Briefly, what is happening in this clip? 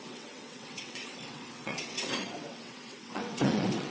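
Automatic hydraulic fly ash brick press cycling: a series of metallic clanks and knocks from the mould and steel pallets.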